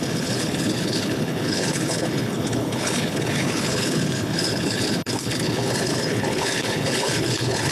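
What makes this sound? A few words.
coffee roaster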